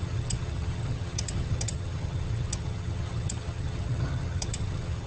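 Computer mouse buttons clicking, about nine sharp clicks at uneven intervals, some in quick pairs like double-clicks, over a faint steady low hum.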